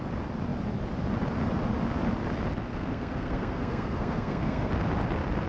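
Steady wind rush on the microphone of a sport motorcycle riding at speed, with the bike's engine running beneath it.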